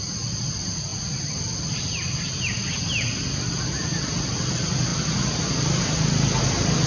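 Tropical forest ambience: a steady high insect drone, four quick falling chirps about one and a half to three seconds in, and a low rumble that grows louder near the end.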